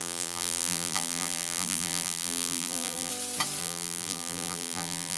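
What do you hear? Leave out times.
Chopped asparagus sizzling in hot coconut oil in a nonstick frying pan as it is stir-fried, with a spatula clicking against the pan now and then.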